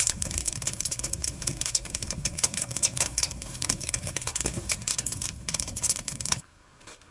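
Wood fire crackling fast inside a small steel tent stove, over a low rumble; it cuts off abruptly about six and a half seconds in.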